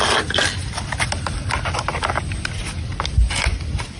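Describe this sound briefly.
Plastic parts of a toy AK-47 rifle being handled and the stock fitted on.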